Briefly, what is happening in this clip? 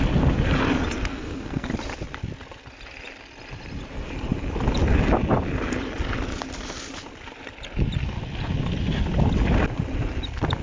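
Mountain bike ridden fast down a dirt singletrack. Wind buffets the microphone, the tyres rumble over dirt and gravel, and the bike knocks and rattles over bumps.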